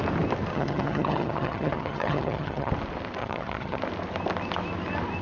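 Footsteps swishing through long grass, with a steady crackling rustle. A short run of high chirps comes near the end.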